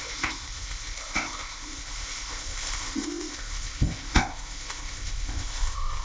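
Marinated chicken sizzling over hot charcoal on a barrel grill, with a steady hiss and a few sharp clicks of metal tongs against the grate as the pieces are turned. A low rumble builds near the end.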